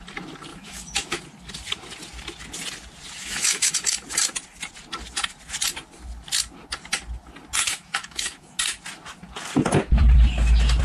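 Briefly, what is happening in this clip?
Hand ratchet clicking in quick runs as the oil pump bolts are run down into an engine block, with small metal clicks from tool and parts handling.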